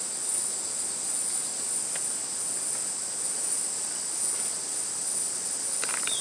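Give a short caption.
Chorus of tropical forest insects.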